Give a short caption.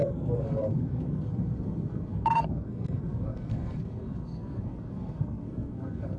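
Steady engine, tyre and wind noise inside a police cruiser travelling at about 100 mph.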